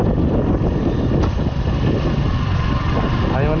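Steady riding noise from a Suzuki Gixxer motorcycle cruising on an open road: wind rushing over the microphone mixed with the bike's single-cylinder engine running at a constant pace.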